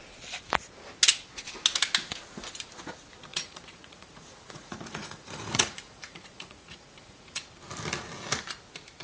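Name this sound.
box cutter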